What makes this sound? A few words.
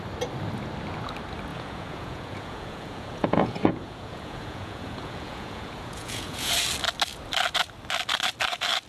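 salt grinder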